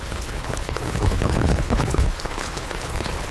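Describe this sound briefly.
Rain falling steadily and faintly.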